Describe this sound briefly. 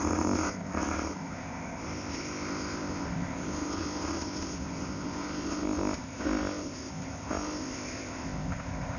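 250 cc four-stroke single-cylinder motocross bike engine running under way off-road.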